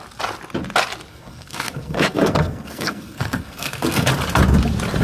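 Scattered knocks, clicks and rustling as someone opens the door of a Mahindra Bolero and climbs in, with handling noise on the phone.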